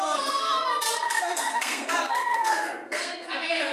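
Children's voices calling out over a run of hand claps, the claps coming quickly one after another between about one and three seconds in.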